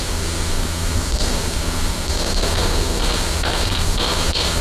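Two single clicks, then typing on a computer keyboard from about two seconds in, the keystrokes coming faster toward the end.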